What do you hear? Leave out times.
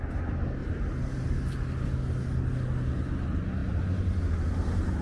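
Road traffic on a multi-lane road: a steady rumble of car engines and tyres that swells and fades as cars pass.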